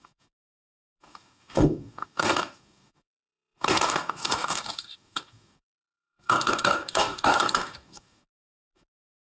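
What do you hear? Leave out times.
Small cardboard toy-car boxes and die-cast model cars handled by hand: a brief scratchy rustle.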